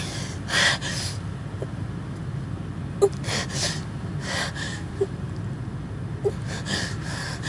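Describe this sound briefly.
A woman crying: breathy, gasping sobs and sniffs that come in uneven bursts, with small wet clicks between them. A steady low rumble runs underneath.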